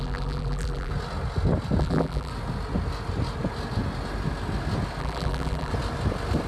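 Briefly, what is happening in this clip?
An engine idling steadily with an even low hum.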